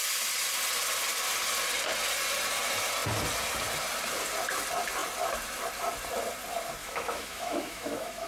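Vegetable broth poured into a hot cast-iron Dutch oven over frying tomato-pepper paste: a loud hiss starts at once and slowly dies down into a quieter sizzle with small pops. A single knock comes about three and a half seconds in.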